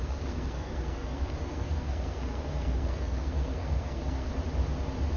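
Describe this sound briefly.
Steady low rumble with a faint hiss underneath, with no distinct clicks or other events.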